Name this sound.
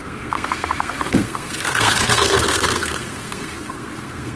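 blender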